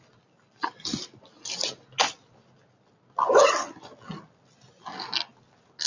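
Clear plastic packaging bag crinkling and rustling in irregular bursts as it is handled and pulled about.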